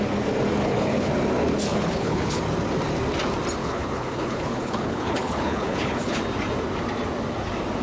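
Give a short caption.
Narrow-gauge forest railway train running, its wheels clicking sharply and irregularly over the track.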